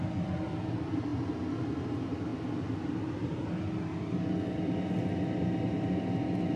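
A steady mechanical hum with a few held tones, shifting slightly about four seconds in.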